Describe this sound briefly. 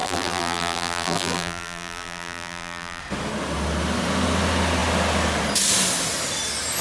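Garbage truck at work.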